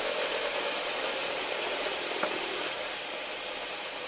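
Cordless reciprocating saws cutting through a thick pecan tree branch: a steady motor whine over the rasp of the blades in the wood. The whine thins out about two and a half seconds in.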